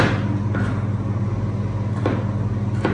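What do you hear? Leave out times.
Chef's knife chopping garlic on a plastic cutting board: about nine sharp knocks of the blade against the board at an uneven pace, over a steady low hum.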